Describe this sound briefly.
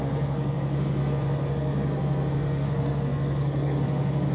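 N-DMF13HZI diesel engine of a KiHa 40 railcar, heard from inside the car, running with a steady, unchanging drone while the train travels.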